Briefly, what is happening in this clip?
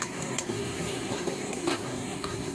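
Irregular sharp knocks and clacks of kitchen utensils being struck, some with a brief ring, over a steady background hum of street noise.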